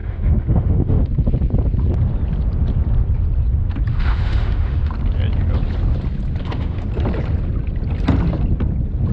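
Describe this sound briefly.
Wind buffeting the camera microphone in a heavy, steady low rumble.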